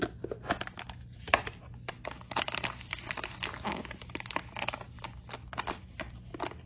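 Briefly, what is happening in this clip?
Plastic and foil wrapping of L.O.L. Surprise blind packaging crinkling and tearing as it is peeled and unwrapped by hand. The crackling goes on almost without a break.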